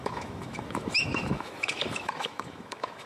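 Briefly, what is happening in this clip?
Tennis balls struck by a racket and bouncing on a hard court: a run of sharp pops at irregular intervals.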